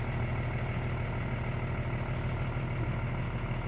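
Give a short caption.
Box delivery truck's engine running steadily as the truck turns and pulls away.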